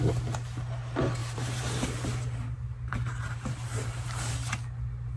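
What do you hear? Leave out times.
Rustling and scraping of paper, fabric and cardboard as the pages of a handmade junk journal are handled and turned.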